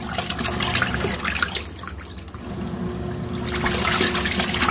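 Krib Bling portable top-load washing machine on its rinse cycle: water sloshing and trickling as the clothes swirl in the tub, over a low motor hum. A faint steady tone joins a little past halfway.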